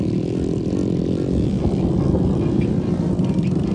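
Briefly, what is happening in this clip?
Small motorcycle engines revving up and down under load as they haul sacks of unhulled rice through sticky mud, the pitch rising and falling.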